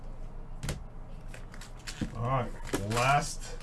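Encased trading card in its hard plastic case handled with nitrile-gloved hands, with a sharp click about a second in. A man's voice is heard through the second half, louder than the handling.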